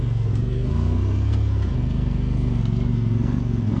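2022 Honda Pioneer 1000-5 side-by-side's parallel-twin engine running through an HMF aftermarket exhaust while driving a dirt trail, heard from on board. The engine note shifts briefly as the throttle changes between about one and two seconds in.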